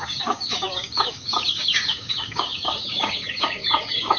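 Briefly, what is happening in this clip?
Free-range village chickens, a kampung and bangkok cross, clucking in a quick, continuous run of short calls, over a steady high-pitched whine.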